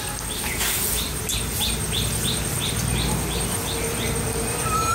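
A bird calling a short high note over and over, about four notes a second, with a steady low background rumble.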